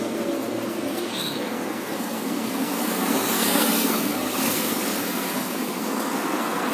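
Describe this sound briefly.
Road traffic passing steadily.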